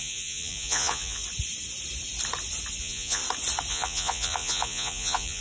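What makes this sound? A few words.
squeaky toy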